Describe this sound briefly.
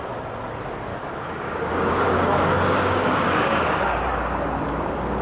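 City street traffic with a trolleybus passing close by.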